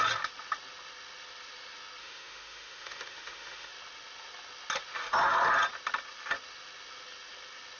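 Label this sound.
underwater ambience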